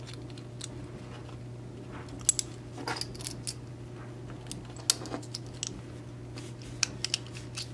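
Irregular sharp metallic clicks and scrapes as a small hand tool prys at a die-cast Hot Wheels Redline's metal base to pop it off the body once the rivet posts have been drilled. A steady low hum runs underneath.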